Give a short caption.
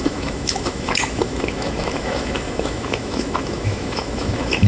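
Close-miked chewing of tteokbokki.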